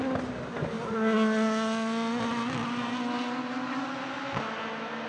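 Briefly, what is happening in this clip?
The Gibson GL-458 4.5-litre V8 of a 2018 Rebellion R-13 LMP1 prototype passing by on track.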